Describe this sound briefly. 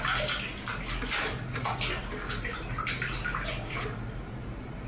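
Tap water running into a stainless steel sink and splashing as a cat paws at it, over a steady low hum.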